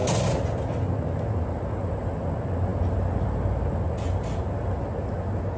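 Steady low rumble of a train, with one short, loud burst of noise about a third of a second in.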